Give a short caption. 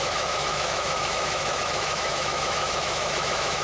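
Grain auger and its drive engine running steadily, with a constant high whine over the machinery noise.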